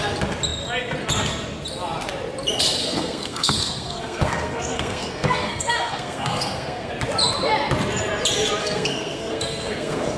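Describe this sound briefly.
Basketball bouncing on a hardwood gym floor, struck again and again, under indistinct voices of players and onlookers, all echoing in a large gym.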